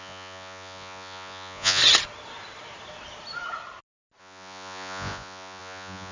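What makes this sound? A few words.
birds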